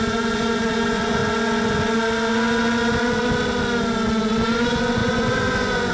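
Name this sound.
quadcopter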